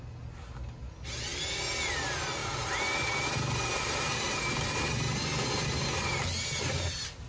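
Ridgid cordless drill boring a hole through a piece of wood with a spade bit. The motor whine starts about a second in, rises in pitch soon after, runs steadily, and stops about a second before the end.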